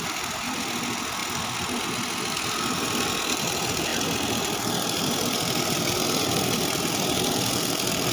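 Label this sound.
extruder machine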